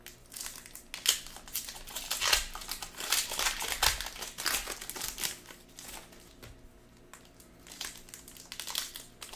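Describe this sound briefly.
Trading-card pack wrappers crinkling and tearing as packs are opened by hand.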